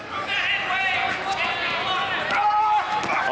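Voices shouting around a wrestling mat as a heavyweight freestyle wrestler is thrown, with a thud of the body landing on the mat about two seconds in.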